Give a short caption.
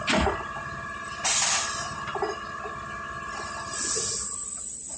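A few sharp metal knocks and clanks during work under a car on a lift, where a transmission jack is being set under the transmission. They sound over a steady mechanical hum.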